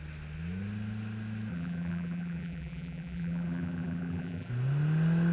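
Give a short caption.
Boat motor on a jon boat running under way, a steady engine hum that rises and falls in pitch as the throttle changes.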